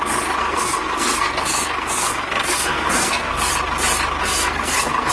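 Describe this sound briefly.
Diesel walking-tractor engine running steadily with an even knocking beat.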